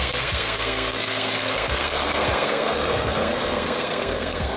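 Dry cider sizzling steadily as it is poured into a hot casserole dish of browned pork and vegetables, deglazing the pan.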